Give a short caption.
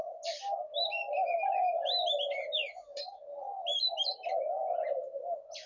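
A flock of spotted doves cooing at once, an unbroken chorus of overlapping low coos, with many small birds' short high chirps over it.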